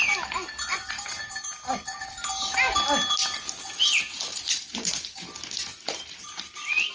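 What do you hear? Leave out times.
A herd of goats and sheep bleating again and again.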